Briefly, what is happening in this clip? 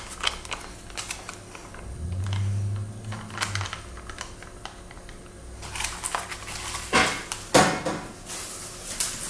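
Crinkling and scattered clicks from a foil pouch of instant curry sauce being squeezed and handled.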